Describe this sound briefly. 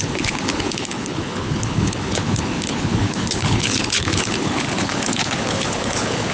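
Clear plastic transfer film being peeled off a vinyl car decal, crinkling and crackling in short irregular bursts, over a steady outdoor background noise.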